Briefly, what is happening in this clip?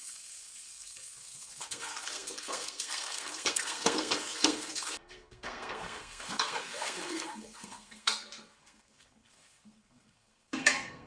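Water running from a kitchen tap into a metal pot, growing louder.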